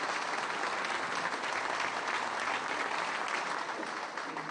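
Audience applauding: many hands clapping in a dense patter that fades away near the end.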